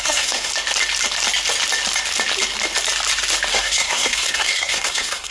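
Ice cubes rattling hard inside a stainless-steel cocktail shaker being shaken vigorously, a fast continuous clatter that stops just before the end.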